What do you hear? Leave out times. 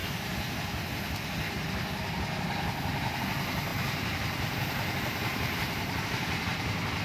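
HVLP paint spray gun hissing steadily as it sprays paint onto a car bumper, over a steady mechanical rumble.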